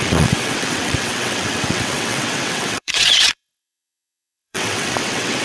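Steady rush of waterfall and stream water with a few faint knocks. About two and a half seconds in there is a brief loud burst, then the sound cuts out completely for about a second before the water noise returns.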